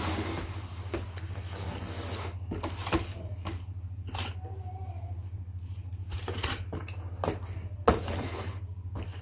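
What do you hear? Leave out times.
Food packaging handled at a table: scattered taps and knocks.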